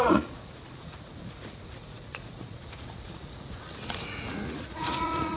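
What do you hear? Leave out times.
Droughtmaster heifers mooing.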